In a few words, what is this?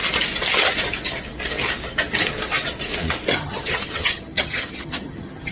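aluminium foil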